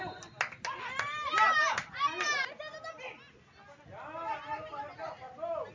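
Children's voices shouting and calling out around a youth football pitch, several voices overlapping, loudest in the first half and dropping off briefly in the middle.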